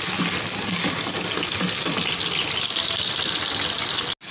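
Sliced onions with whole spices and green chillies sizzling in hot oil in an aluminium pressure cooker, stirred with a wooden spoon: a steady frying hiss. It drops out for an instant near the end.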